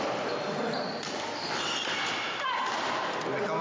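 Badminton rackets striking a shuttlecock in a rally: a few sharp hits about a second apart, ringing in a large sports hall.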